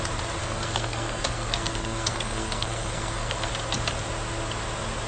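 Computer keyboard being typed on: faint, irregular key clicks over a steady low hum.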